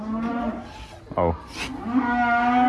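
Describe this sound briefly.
Bulls and heifers mooing over one another, waiting for their crushed-grain feed.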